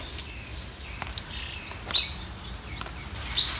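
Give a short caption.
Yellow-vented bulbuls chirping: a busy run of short high chirps.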